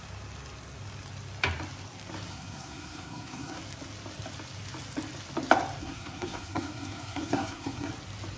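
A wooden spatula stirring sabudana khichdi in a nonstick pan, over a faint steady frying sizzle. It knocks sharply against the pan about 1.5 s in and again, loudest, about 5.5 s in, with a quick run of lighter scrapes and taps around it and a last knock near the end.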